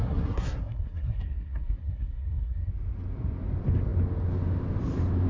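Wind rumbling on the microphone, a steady low buffeting, with a short rustle or knock about half a second in.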